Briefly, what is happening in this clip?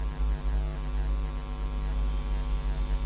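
Steady electrical mains hum with a ladder of buzzing overtones, running unchanged underneath the recording.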